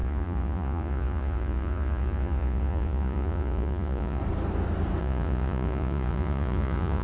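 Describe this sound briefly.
Diesel locomotives leading a BNSF double-stack container train drawing nearer, their engines making a low, steady drone that grows gradually louder.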